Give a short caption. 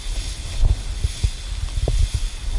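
Footsteps of a person walking through tall dry grass: irregular low thuds with faint brushing of the stalks.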